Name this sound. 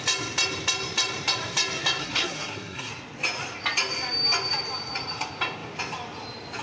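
spatula on griddle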